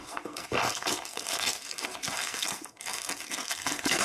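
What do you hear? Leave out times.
Clear plastic shrink-wrap being torn and peeled off a sealed trading-card box. A few scattered crackles come first.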